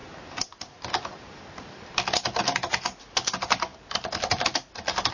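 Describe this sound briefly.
Typing on a computer keyboard: fast runs of key clicks broken by short pauses.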